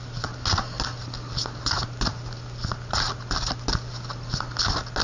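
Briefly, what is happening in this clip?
Tarot deck being shuffled by hand.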